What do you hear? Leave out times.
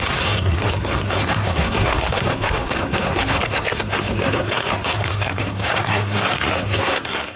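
Glass bottle rubbed hard back and forth along a crepe myrtle bow stave, a rapid, continuous run of rubbing and scraping strokes over a steady low hum. It is burnishing the wood, pressing the surface fibres down before the final tillering.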